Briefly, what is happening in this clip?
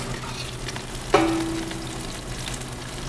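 Cod fillets searing in oil in a sauté pan, a steady sizzle over a low hum.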